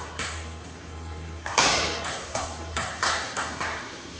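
Table tennis rally: the ball clicking sharply off the rubber paddles and the table, about a dozen hits in quick, uneven succession.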